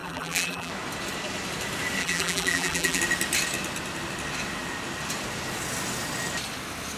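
Steady road-traffic noise of cars, vans and motorcycles moving slowly through a busy city junction, with no single engine standing out, a few faint clicks and a faint high whine in the middle.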